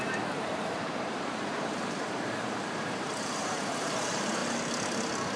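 Steady wash of distant city traffic noise, with a hiss that grows brighter for a few seconds from about halfway through.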